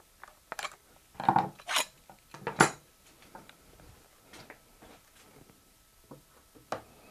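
Clicks, clatter and knocks of a cordless jigsaw and hand tools being handled and set up, with the saw's motor not running. The loudest knocks fall around one and a half and two and a half seconds in, with another shortly before the end.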